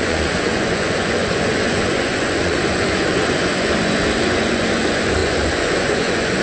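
Steady outdoor background noise with wind buffeting the microphone in irregular low rumbles.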